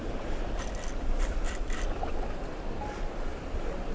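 Wind rumbling on the microphone over choppy sea water around a small boat, with four short high hissing bursts between about one and two seconds in.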